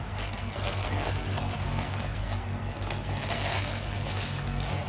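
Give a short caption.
Close-miked chewing and mouth sounds of someone eating a mouthful of food: small wet clicks and smacks, over a steady low hum.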